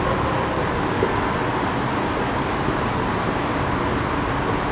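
Steady rushing background noise, with a few faint squeaks of a marker writing on a whiteboard.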